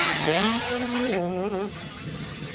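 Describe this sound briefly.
85cc two-stroke motocross bike engines racing, revving up and down with the throttle.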